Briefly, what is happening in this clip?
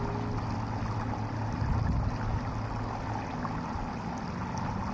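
Steady outdoor rush of shallow water in a concrete ditch.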